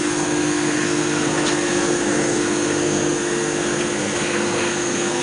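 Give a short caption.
Chery QQ 308's 800 cc three-cylinder DOHC engine idling steadily, with a steady high-pitched tone running over it.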